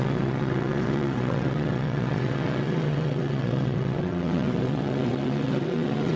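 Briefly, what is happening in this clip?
Husqvarna walk-behind mower's engine running steadily with the blades engaged, cutting grass. It runs smoothly on freshly sharpened blades that are balanced as evenly as possible by hand.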